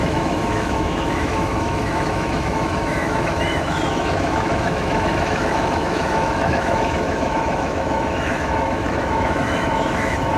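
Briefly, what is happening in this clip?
Diesel locomotive engine hauling a train away, a steady drone that slowly fades as the train recedes.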